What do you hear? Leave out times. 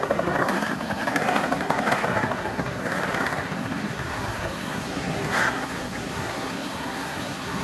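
Steady splashing hiss of a pavement fountain's row of water jets, over outdoor pedestrian ambience.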